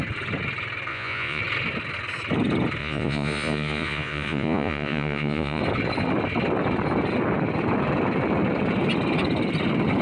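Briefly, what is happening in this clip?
John Deere tractor's diesel engine running while its front loader scoops and lifts a bucket of sand; the engine sound swells and drops as the load comes on and off.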